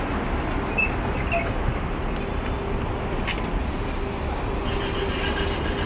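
Distant city street traffic: a steady wash of vehicle noise with a faint steady hum through the middle seconds, and a couple of short high chirps about a second in.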